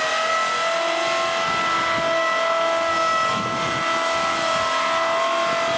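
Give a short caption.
Swing blade sawmill's circular blade and drive running free out of the cut, a steady whine of several tones. A lower hum comes and goes a few times. The blade is unloaded after finishing a cut through pine.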